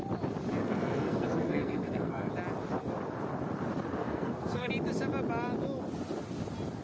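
Surf breaking and washing up a sandy shore in strong waves, a steady rushing wash, with wind buffeting the microphone.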